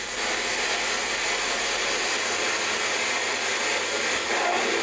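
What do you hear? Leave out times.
Ghost box radio sweep giving out steady static hiss.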